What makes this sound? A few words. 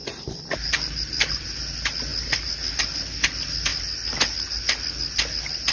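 insects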